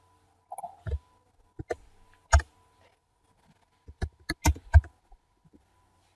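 Sharp clicks of a computer mouse and keyboard keys, in three short clusters, over a faint steady hum.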